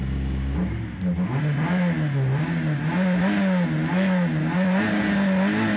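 Citroen C2 R2 Max rally car's 1.6-litre four-cylinder engine heard from inside the cabin, revved while the car stands on the stage start line: after about a second of steady running the revs rise and fall about twice a second as the throttle is worked, then hold steady toward the end, ready for the launch.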